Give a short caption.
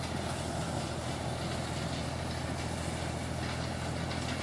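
Ford tractor's engine running steadily while driving a PTO-powered corn sheller that is shelling corn, the engine's low drone mixed with the sheller's constant noisy rush of cobs and chaff.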